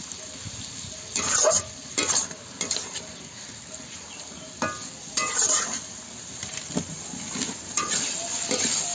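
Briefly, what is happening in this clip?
Chicken pieces sizzling steadily in oil and spice paste in an iron kadai, with no water added yet, while a flat spatula scrapes and turns them in irregular strokes.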